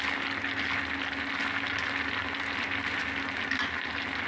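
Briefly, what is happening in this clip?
Food sizzling steadily in a hot pan as it is stir-fried.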